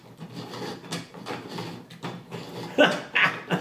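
3D-printed plastic gears (spur, helical and herringbone) being turned by hand, their teeth meshing with a light irregular clicking and rattling. A man laughs briefly near the end.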